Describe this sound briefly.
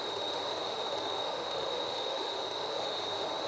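A milling machine running an end mill into a steel block, a steady cutting noise with a high whine.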